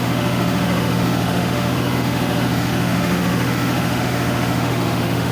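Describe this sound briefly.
Mahindra 265 DI XP Plus tractor's three-cylinder diesel engine running steadily at about 1700 RPM, pulling a nine-tine cultivator in fourth low gear.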